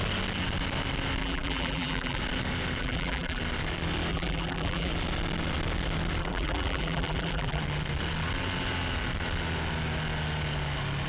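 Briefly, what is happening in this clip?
Loud onboard engine sound of a racing sidecar outfit running at speed on track, its note shifting with throttle and gear changes.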